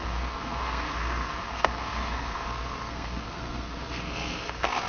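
Ford Escort station wagon's engine and cabin rumbling steadily at low speed, heard from inside the car, with a faint click about two seconds in. Near the end the sound jumps abruptly louder.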